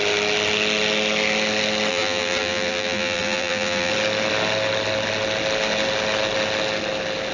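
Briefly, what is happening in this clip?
Rotax 912 engine and pusher propeller of an ultralight amphibious trike powering up.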